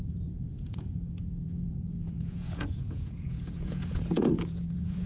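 Small clicks and knocks of hands baiting a hook with an anchovy and handling a fishing rod on a plastic kayak, with a louder low thump about four seconds in and a brief rush as the baited rig is cast near the end. A steady low hum runs underneath.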